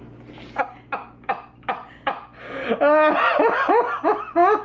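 Two men laughing with hands over their mouths. The laughter starts about half a second in as short, sharp breathy bursts and builds into loud, continuous laughter, a reaction to the bad taste of the cookie they are chewing.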